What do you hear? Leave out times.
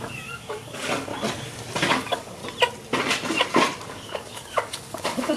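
Chopsticks and a metal spoon clicking and scraping against a ceramic bowl during a noodle meal, in irregular taps throughout. Chickens cluck in the background, with one longer call late on.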